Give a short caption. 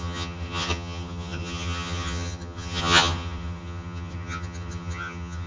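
Spinning reel being cranked as a hooked fish is reeled in, its gears and bail giving a light mechanical clicking and whirring.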